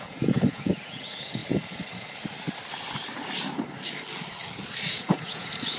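Brushless electric motor of a DF Models Hot Hammer 1/10 RC truck whining, rising in pitch as it accelerates and then holding a steady high whine. Scattered knocks in the first two seconds, and two short bursts of noise around the middle.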